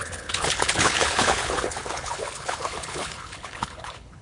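A Labrador retriever running through dry fallen leaves and splashing into a shallow puddle: a rapid patter of footfalls and splashes, loudest about a second in, that stops about four seconds in.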